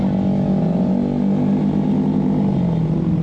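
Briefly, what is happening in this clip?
Ported Vespa Matic scooter engine revving while riding.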